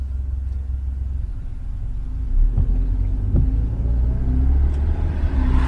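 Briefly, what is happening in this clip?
Car driving on a wet road, heard from inside.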